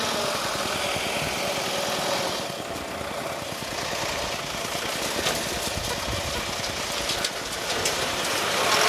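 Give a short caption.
Engines of a dump truck and a stuck ambulance van revving hard under load while the truck tows the van free with a rope.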